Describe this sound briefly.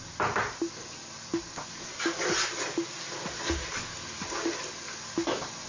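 Onions, garlic-ginger paste and ground spices sizzling and crackling in hot oil in a saucepan on high heat.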